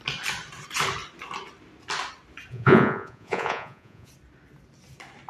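Paper flour bag being opened and handled: a run of irregular crackles and rustles of stiff paper over about four seconds, then quieter as the bag is tipped.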